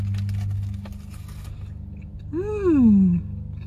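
A woman chewing a mouthful of breakfast burrito, then a long appreciative "mmm" about two and a half seconds in that slides down in pitch, over a steady low hum.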